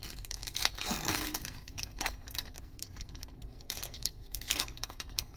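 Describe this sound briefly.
Foil wrapper of a Magic: The Gathering booster pack crinkling and tearing as it is pulled open by hand: a string of small crackles.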